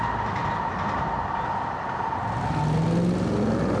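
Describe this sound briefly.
Street cars drag racing, engines at full throttle as they launch and accelerate hard down the strip. Each engine's pitch climbs, drops back at a gear change and climbs again.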